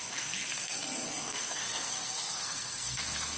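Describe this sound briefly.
Steady high-pitched insect drone.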